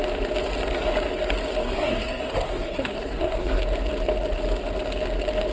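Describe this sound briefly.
Bicycle rolling along a sandy gravel path, recorded on a GoPro action camera: a steady rumble of tyres, wind and frame vibration with some rattle and a constant faint hum.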